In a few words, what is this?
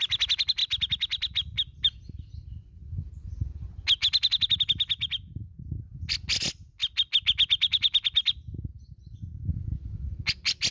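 bulbul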